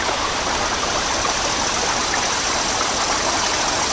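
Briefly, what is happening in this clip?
Rio Grande flowing past the bank: a faint, steady rush of moving river water.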